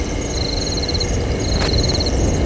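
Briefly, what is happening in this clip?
A frog calling at night.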